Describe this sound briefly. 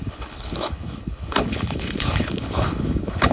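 Long-handled steel ice chipper striking and breaking thin pond ice.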